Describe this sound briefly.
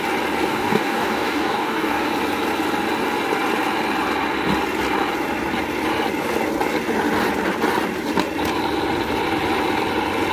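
Small engine of a motorized rail trolley running steadily as the cart rolls along the tracks, with a few sharp knocks.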